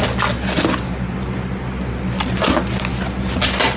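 Cardboard shipping box being opened by hand: its flaps rustle and scrape, with two sharp taps about a second apart near the end.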